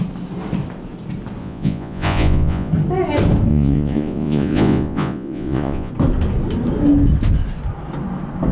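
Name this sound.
door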